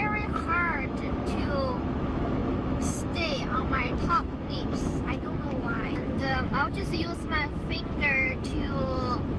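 Steady road and engine noise inside a moving car's cabin, with a high voice gliding up and down over it throughout.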